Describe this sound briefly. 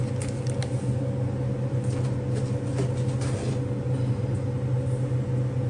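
A steady low mechanical hum with a fainter higher tone runs throughout, like a kitchen fan.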